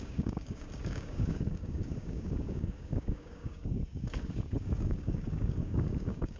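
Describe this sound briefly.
Mountain bike descending a dirt jump trail at speed: wind buffeting the microphone over tyres rolling on packed dirt, with the bike's chain and frame rattling over bumps.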